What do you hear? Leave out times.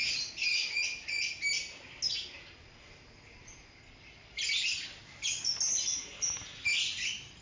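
Lovebirds calling from their cages.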